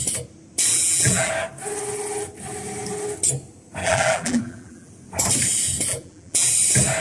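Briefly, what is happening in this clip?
Automatic shoe-upper eyelet punching and sewing machine cycling.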